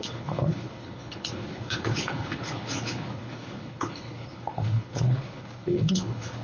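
Irregular clicks and taps of a computer mouse and keyboard, about a dozen spread over several seconds, a few of them duller knocks.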